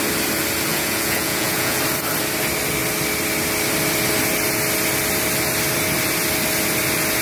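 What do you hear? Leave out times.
Fujihama pressure washer running: its motor and pump hum steadily under the hiss of the high-pressure water jet spraying onto bicycle wheels and frames.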